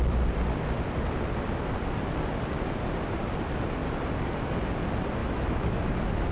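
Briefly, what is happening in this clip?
Loud, steady hiss of static with a low hum under it, the audio track of an analog FPV video receiver's recording. No motor whine rises or falls with throttle.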